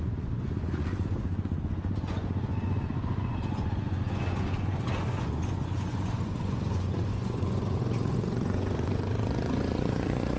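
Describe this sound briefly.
Motor vehicle traffic running close by with a steady low rumble.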